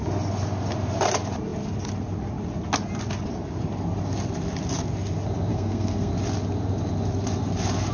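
A shopping cart rolling over a store floor, a steady rattling rumble, with a sharp knock about a second in and another about three seconds in as items go into the cart.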